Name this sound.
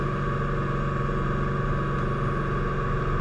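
aircraft engine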